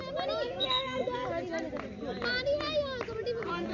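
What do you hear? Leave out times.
Many young male voices shouting and calling over one another, a continuous crowd of overlapping chatter from players in a kho kho game.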